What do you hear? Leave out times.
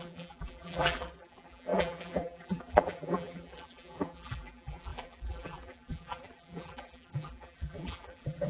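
Great Dane chewing a raw deer shank: an irregular run of wet crunches, cracks and tearing sounds as its teeth work the meat and bone.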